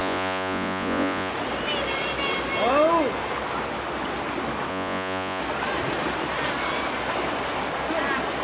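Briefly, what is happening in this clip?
Continuous splashing and churning of pond water around an elephant being bathed, a steady wash of water noise.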